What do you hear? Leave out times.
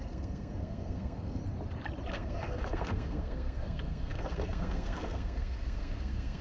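Kayak paddle dipping into calm river water, with irregular small splashes and drips from the blades, over a low steady rumble.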